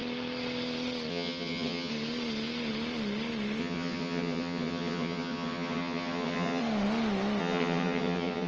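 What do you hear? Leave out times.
Pro Stock diesel 4x4 pickup, a 1990s Ford F-series, at full throttle, held at high steady revs as it drags a weight-transfer sled.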